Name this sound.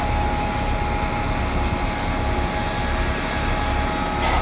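machinery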